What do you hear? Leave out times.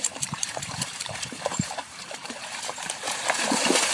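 Dogs running and splashing through shallow puddles on waterlogged grass: a dense patter of splashes that grows steadily louder as they come closer.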